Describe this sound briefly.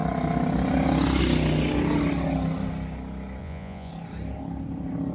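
Dirt-track race cars with Ford 302 small-block V8 engines pass one after another at full throttle. Each engine note swells and falls away as the car goes by, in several separate passes with quieter gaps between them.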